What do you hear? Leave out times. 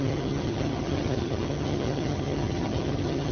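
Steady engine and road noise inside a moving vehicle: a low drone with an engine hum that rises and falls slowly in pitch.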